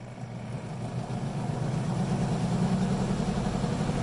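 Portable twin-tub washer's spin-dryer basket starting up with a wet load of laundry. The motor hum grows steadily louder as the basket picks up speed, with the drum rattling before it gets up to speed.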